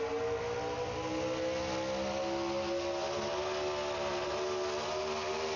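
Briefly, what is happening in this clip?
Naturally aspirated pulling truck engine at full throttle through open exhaust stacks as it drags a weight-transfer sled.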